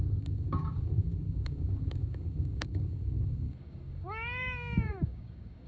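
Wood fire crackling, a few sharp pops over a low rumble, then a domestic cat meows once: a single call about a second long that rises and falls in pitch.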